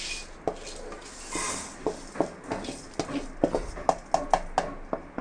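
Dry-roasted lentils, red chillies and whole spices being tipped from a metal pan into a steel bowl and scraped out with a wooden spatula: two short rushes of rattling seeds, then a run of light taps and scrapes of wood on metal.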